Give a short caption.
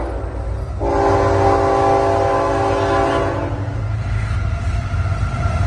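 CSX GE ET44AH diesel locomotive's air horn sounding a series of chord blasts as the train approaches.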